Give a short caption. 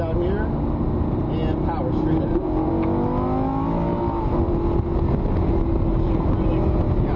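Lamborghini engine heard from inside the cabin, running hard on track, its pitch climbing in two bursts of acceleration, with a short dip in loudness where it eases off between them.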